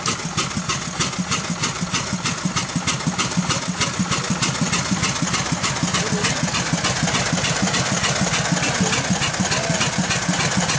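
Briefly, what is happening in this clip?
1907 Waterous fire engine's 16 hp gasoline engine running steadily with a rapid, even beat, driving its 330 GPM pump.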